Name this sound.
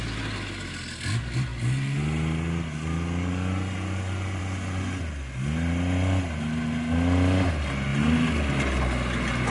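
diesel engine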